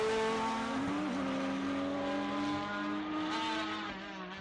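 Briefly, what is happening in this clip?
Several GT race cars passing one after another through a bend, engines loud, their pitch dropping on the way in and climbing again as they accelerate away.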